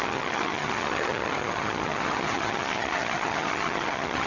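Floodwater rushing through a swollen stream: a steady, loud rush of churning rapids.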